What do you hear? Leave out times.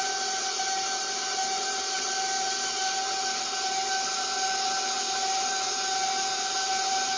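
KitchenAid tilt-head stand mixer's motor running, its flat beater working thick choux pastry dough in a steel bowl.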